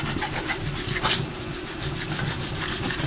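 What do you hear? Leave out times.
Cloth rubbed by gloved hands over a chrome-plated Jeep hubcap, wiping off rust-remover paste.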